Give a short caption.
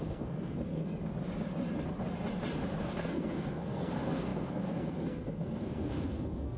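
Freight train wagons rolling directly over the rails at close range, wheels clattering and the cars rumbling steadily.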